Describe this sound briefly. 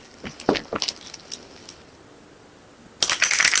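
Moist shredded-coconut filling being stirred in a glass bowl and scooped: soft scraping and crunching.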